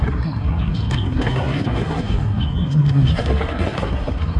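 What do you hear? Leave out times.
Canoe paddling: water dripping and splashing off the paddle, with scattered light knocks against the hull.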